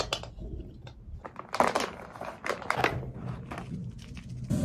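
Clicks and crinkling of camp cookware and a foil freeze-dried meal pouch being handled. About four and a half seconds in, the steady hiss of a small canister gas backpacking stove burning starts abruptly.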